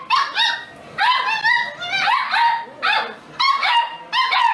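Beagles barking in quick, high-pitched yaps, about a dozen of them in clusters, each one rising and then falling in pitch.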